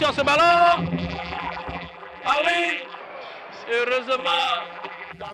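Live football match commentary: a man's voice calling out in a few drawn-out exclamations, with stadium crowd noise underneath.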